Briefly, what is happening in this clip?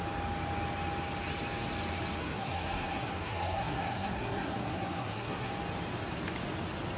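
Steady rushing background noise.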